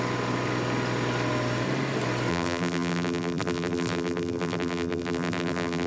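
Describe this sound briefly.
Hydraulic pipe-pulling rig of a trenchless sewer replacement running steadily under its engine-driven hydraulic power, a constant mechanical drone.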